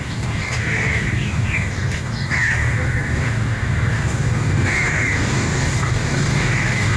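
Crows cawing, several short harsh calls a second or two apart, the loudest about two and a half seconds in, over a steady low hum.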